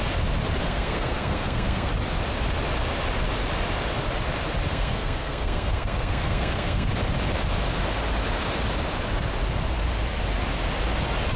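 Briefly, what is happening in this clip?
Ocean surf breaking and washing up onto a sandy beach: a steady hiss of waves with uneven low rumbles from wind buffeting the microphone.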